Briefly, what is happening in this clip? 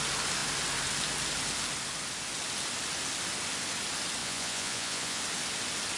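Steady rain falling in a storm: an even, continuous hiss of rain on surfaces.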